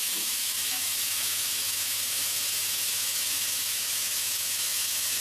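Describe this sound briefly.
Thinly sliced meat sizzling steadily in a hot non-stick frying pan as it is stir-fried, with wooden chopsticks knocking and scraping against the pan now and then.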